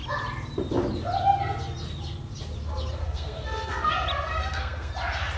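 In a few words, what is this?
duckling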